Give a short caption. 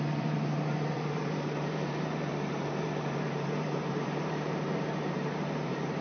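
New Holland tractor's diesel engine running steadily under load while pulling a plough, heard from inside the cab as a constant low drone that holds the same pitch throughout.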